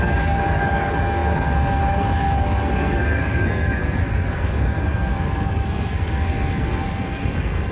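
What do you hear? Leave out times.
Passenger train at a station platform.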